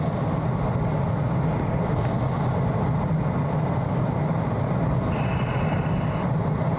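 Steady in-flight noise of a jet aircraft, engine and rushing air heard from on board as an even low rumble, with a faint higher hiss joining briefly about five and a half seconds in.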